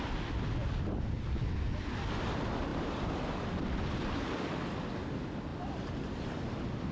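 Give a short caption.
Small waves washing up on a sandy beach, with wind blowing across the microphone as a steady low rumble.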